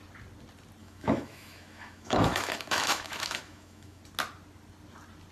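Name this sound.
chip bag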